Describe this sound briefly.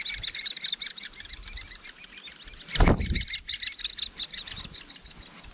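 Hairy woodpecker nestlings begging inside the nest cavity.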